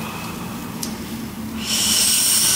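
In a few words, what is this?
breathing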